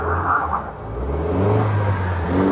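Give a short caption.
BMW E36 engine revving hard as the car drifts sideways through snow, its pitch climbing and dropping several times.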